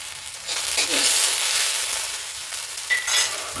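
Garlic, dried red chillies and freshly added asafoetida sizzling in hot desi ghee in a kadhai for a tadka, with a ladle stirring through it. The sizzle grows louder about a second in.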